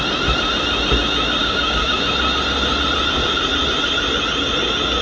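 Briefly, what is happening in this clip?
ScotRail electric multiple-unit train running past and drawing away: a steady high electric whine of several tones over a low rumble.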